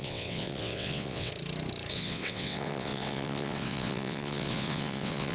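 Small walk-behind snowblower's engine running steadily with a low hum, growing louder toward the end as it comes closer.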